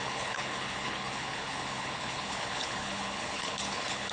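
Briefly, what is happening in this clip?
Clicks and light ticks of multimeter test leads being handled.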